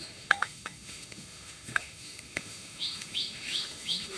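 A bird calling in a quick run of short, falling high chirps, about three a second, starting about three seconds in. Before it, a few sharp clicks from hands working in a clay bowl, the loudest about half a second in.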